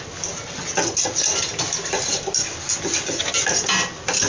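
Thin wire with a bent, hooked tip scraping and clicking irregularly against a sink's metal drain as it is pushed and worked down the clogged drain to snag debris. The scraping is loudest about four seconds in.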